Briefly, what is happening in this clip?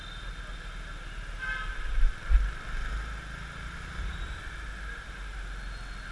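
Motor scooter riding through city traffic.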